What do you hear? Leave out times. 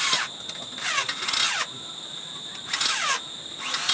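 Electric drill run in short stop-start bursts against the steel tine assembly of a rotary tiller, its motor speeding up and slowing with each trigger pull, the bit squealing on the metal. A steady high-pitched insect chirr runs underneath.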